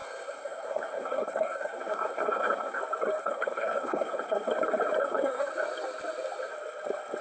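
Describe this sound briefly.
Underwater ambience through a dive camera's housing: a constant crackling hiss.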